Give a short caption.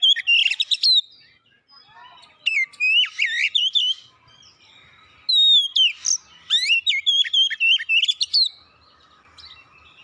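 Oriental magpie-robin singing.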